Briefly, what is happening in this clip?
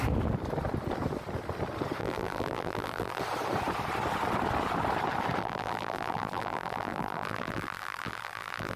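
Car driving at speed with the window open: steady road and wind rush with wind buffeting the microphone.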